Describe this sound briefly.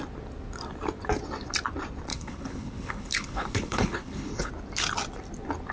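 A person chewing and crunching food close to the microphone.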